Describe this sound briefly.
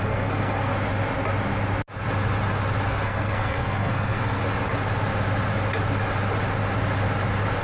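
Minced garlic sizzling steadily in melted butter in a nonstick pan as it fries toward fragrant, stirred with a wooden spatula.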